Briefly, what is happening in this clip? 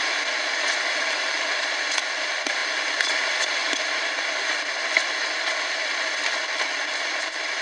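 Shortwave static and hiss from the KNSTAR RX-608ACW portable radio's speaker.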